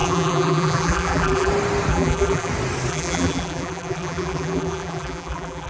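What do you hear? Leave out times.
City street traffic noise with a vehicle engine humming steadily.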